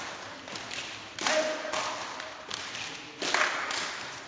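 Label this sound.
footsteps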